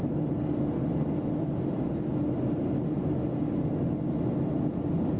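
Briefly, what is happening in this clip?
Cabin noise of a Boeing 737-300 in flight, heard from a seat beside its CFM56 turbofan engine: a steady rush of engine and airflow with a constant low hum.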